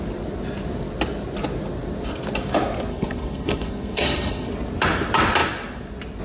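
Hand tools clicking and clanking against a bicycle's rear wheel as it is worked loose. A scattering of sharp clicks, with the loudest cluster of four coming about four to five and a half seconds in.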